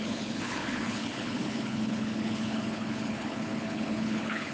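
Zipper SS Super Spinner rotary extraction tool running over carpet: a steady hum with a rush of vacuum suction as its twin spinners turn and pull solution up the wand and hose.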